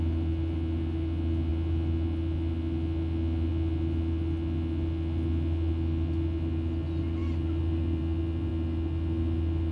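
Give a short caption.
Cabin noise of a Boeing 737-700 in flight, heard from a window seat beside the wing: the CFM56-7B turbofans and the airflow make a steady deep drone with a constant hum.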